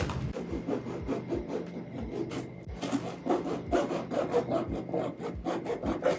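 Angle grinder running and grinding the floor: a steady motor hum under a rough, uneven scraping.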